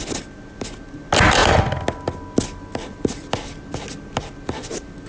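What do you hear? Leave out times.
Pens working on paper over a hard desk: a quick, irregular run of taps and knocks.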